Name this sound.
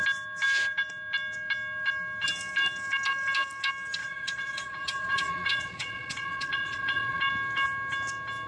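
crossing bell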